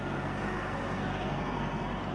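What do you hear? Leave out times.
Compact tractor engine running steadily while driving over rough ground, a constant loud drone with a few brief wavering whines.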